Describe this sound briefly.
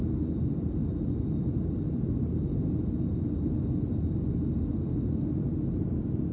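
Steady cabin noise of a Boeing 737-700 in its climb: a deep, even rumble of its CFM56 turbofan engines and airflow heard from a window seat.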